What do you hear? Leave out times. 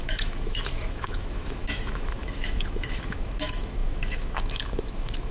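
Close-miked chewing and slurping of instant noodles.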